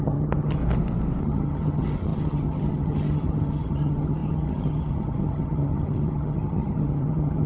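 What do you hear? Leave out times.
Steady low hum inside a standing Chu Kuang Express passenger coach.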